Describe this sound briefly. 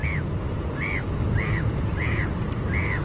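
Steady low rumble of wind across the open shore.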